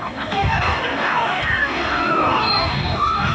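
Several people shouting and calling over one another around a football pitch, the voices growing louder about half a second in.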